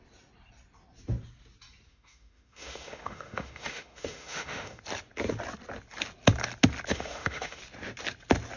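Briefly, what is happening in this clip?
Close, dense crackling and slapping of dough being mixed and kneaded by gloved hands.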